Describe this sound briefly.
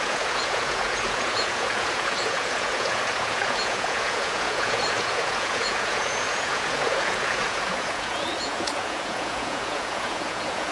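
Egg yolk and oil being whisked into mayonnaise with a twig whisk in a wooden bowl: a steady wet swishing with faint, evenly repeated high ticks.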